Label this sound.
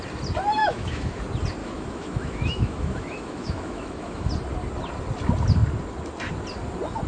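splashing water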